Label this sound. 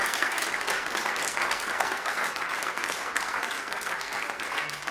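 applause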